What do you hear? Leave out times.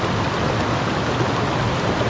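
Shallow rocky stream rushing over stones.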